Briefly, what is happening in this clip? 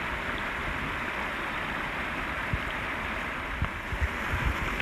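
Small creek running over rocks, a steady rushing of water.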